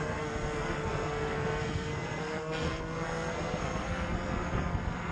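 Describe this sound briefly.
A racing kart's two-stroke engine running flat out, heard onboard. The revs drop several times for corners and climb back up on the exits.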